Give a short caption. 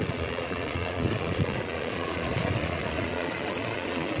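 Sand-and-water slurry gushing from a dredge pump's discharge pipe into a flooded plot.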